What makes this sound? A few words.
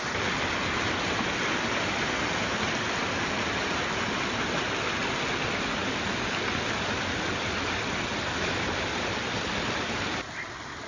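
stream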